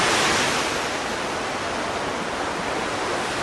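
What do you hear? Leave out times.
Sea surf.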